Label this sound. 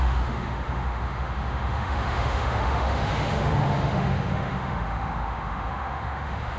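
steam locomotive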